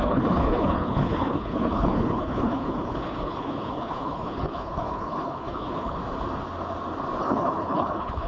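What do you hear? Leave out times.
Wind rushing over the microphone of a camera riding down a ski slope, together with the steady scrape of a snowboard sliding over firm, chopped-up snow.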